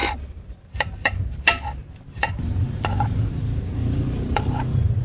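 A cleaver chopping onion and garlic on a plate: about nine sharp, irregularly spaced knocks of the blade striking the plate. A low steady rumble sits underneath, stronger in the second half.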